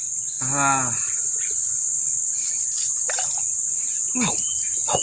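Steady, high-pitched drone of insects such as crickets, with a short vocal sound about a second in.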